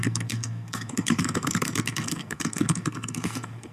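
Typing on a computer keyboard: a quick, uneven run of key clicks, several a second, entering a short sentence, over a faint steady hum.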